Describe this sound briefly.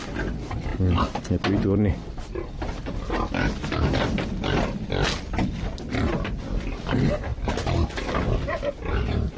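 Domestic pigs grunting over and over in short, irregular grunts.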